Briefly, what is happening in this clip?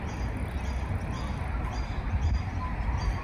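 Outdoor ambience.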